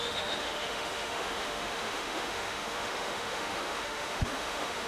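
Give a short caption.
Steady flowing river water.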